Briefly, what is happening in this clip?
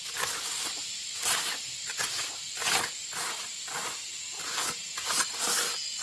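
A steady, high insect chorus of crickets, with many short, irregular scraping and knocking sounds from handwork over it.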